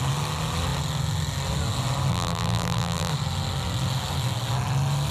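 Engines of several compact demolition derby cars running at idle together: a loud, steady low drone without crashes.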